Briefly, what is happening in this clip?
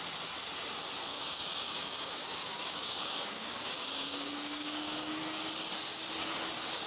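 Steam hissing loudly and steadily from the open cylinder drain cocks of a 7¼-inch gauge miniature steam locomotive, typical of a loco standing or just pulling away.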